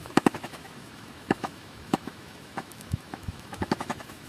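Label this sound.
campfire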